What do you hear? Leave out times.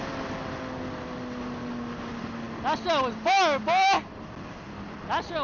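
Suzuki GSX-R1000 inline-four engine being ridden hard through the gears.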